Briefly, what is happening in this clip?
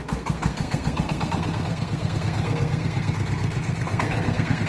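Single-cylinder diesel engine of a homemade three-wheeled công nông truck loaded with sand, chugging steadily as it is driven and manoeuvred.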